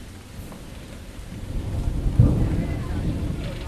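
A low rumble of thunder that swells about a second in, is loudest just past the middle, then fades, over steady rain.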